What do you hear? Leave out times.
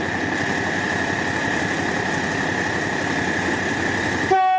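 Diesel-electric locomotive running under load as it pulls a passenger train past, with a steady high whine over the engine noise that shifts pitch a few times.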